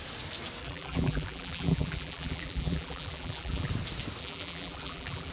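Heavy rain pouring down on pavement in a thunderstorm, a steady hiss, with a few low thumps about one and two seconds in.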